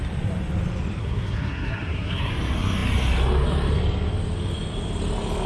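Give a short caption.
Road traffic noise: cars running close by with a steady low rumble.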